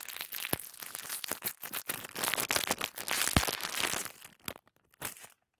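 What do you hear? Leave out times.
A shiny wrapper being crumpled and scrunched in the hands.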